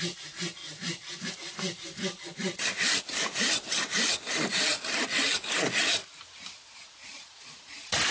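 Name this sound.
hand saw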